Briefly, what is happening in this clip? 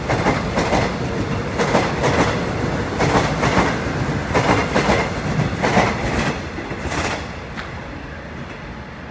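Korail resistor-controlled electric commuter train pulling out and running past.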